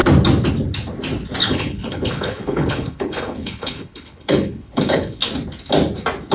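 Irregular clicks, knocks and rattles of a screwdriver and the boiler's plastic and metal parts being handled as screws are taken out of the circulator pump assembly, with several louder knocks in the second half.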